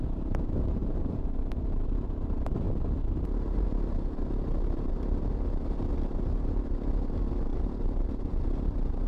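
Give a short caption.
Suzuki DR650 single-cylinder four-stroke engine under way.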